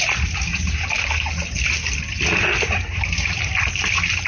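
Water splashing and sloshing in a plastic basin as a baby monkey moves about in it, with one louder splash about halfway through.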